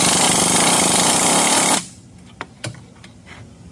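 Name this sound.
impact wrench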